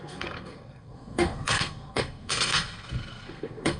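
Sharp clicks and clacks of xiangqi pieces being set down and picked up on a wooden board, about ten in all, irregularly spaced, with the loudest a little under two seconds and near three seconds in.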